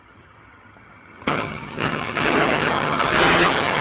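A vehicle crash: a sudden bang about one and a half seconds in, then a loud, rough noise that builds and slowly eases.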